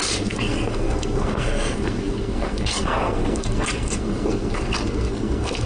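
Mouthful of noodles being slurped and chewed close to the microphone: a hissing slurp at the start, then wet chewing with many small smacking clicks.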